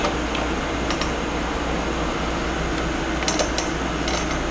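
Scattered light clicks and taps from pliers and ignition leads being handled against a sheet-metal bracket on the engine, a few near the start and small clusters in the second half, over a steady low hum.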